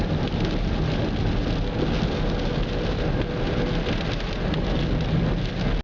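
Inside a car driving in rain: a steady hiss of tyres on a wet road and rain, over a low rumble. Near the end the sound cuts out briefly several times.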